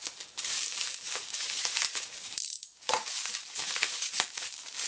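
Plastic bubble wrap crinkling and crackling as hands unwrap it, with a brief lull partway through.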